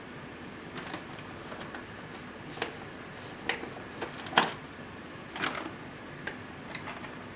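Plastic DVD cases clicking and tapping against each other as they are picked up and handled: a series of irregular sharp ticks, the loudest about halfway through.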